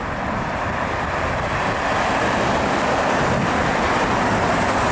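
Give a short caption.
Road traffic.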